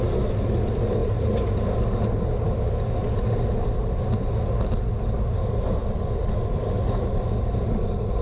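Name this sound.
wind noise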